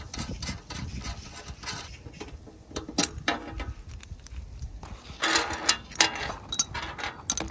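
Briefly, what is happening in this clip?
Handling noises.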